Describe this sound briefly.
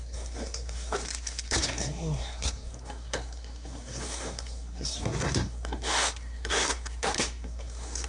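Foil trading-card packs and plastic wrapping being handled: bursts of crinkling and rustling with sharp clicks and taps as the packs are shuffled and set down, over a steady low hum.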